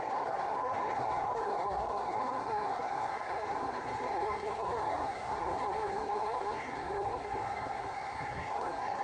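Garden-scale model train running along brass track, heard from a camera riding on it: the locomotive's electric motor and gearing give a steady whine over the rattle of wheels on the rails.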